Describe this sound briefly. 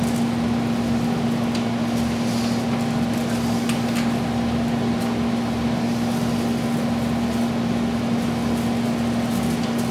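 A steady, even-pitched mechanical hum.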